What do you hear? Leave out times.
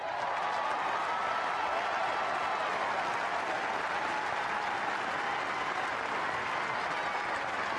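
Large convention crowd applauding.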